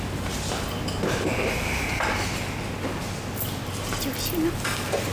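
Barber-shop room ambience: faint background voices with scattered small clicks and knocks, and a brief high squeak about one and a half seconds in.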